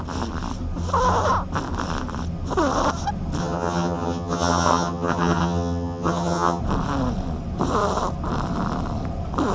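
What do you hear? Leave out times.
Duckling snoring in its sleep.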